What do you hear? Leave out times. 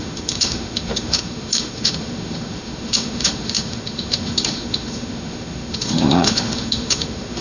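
Scattered sharp metallic clicks and clinks, some ringing briefly, as steel parts of a centrifugal pump's mechanical seal assembly are handled and fitted into place by hand.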